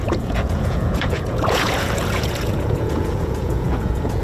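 Boat motor running with a steady low rumble, and a couple of short splashes about one and a half seconds in from a hooked tarpon thrashing at the surface beside the boat.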